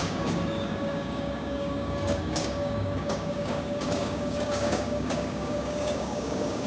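n-Wagen (Silberling) passenger coaches rolling slowly along the platform: a steady squeal runs through the rumble, with scattered clicks and knocks from the wheels and running gear.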